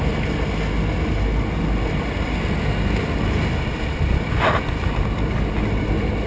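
Sportfishing boat's engines running with a steady low rumble, the propellers churning water at the stern as the boat backs down on a hooked fish, with wind on the microphone. A short rush of noise comes a little past the middle.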